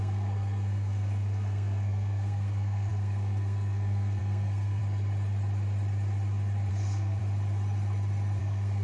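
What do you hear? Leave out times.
Beko ECOWMB81445LW washing machine filling with water: a steady low hum over the sound of running water, with the drum at rest.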